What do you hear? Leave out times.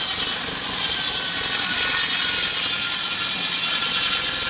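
Vertical band saw running steadily and ripping lengthwise through a log, a loud hiss of blade and sawdust over a faint whine. The high cutting hiss eases briefly a few times.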